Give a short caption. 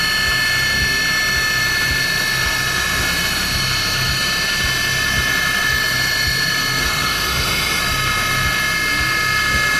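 ProtoTrak DPM3 CNC mill engraving metal: the spindle and small engraving cutter run with a steady high-pitched whine of several tones.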